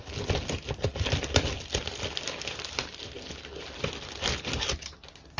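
Crinkly plastic packaging handled up close, a continuous run of small crackles.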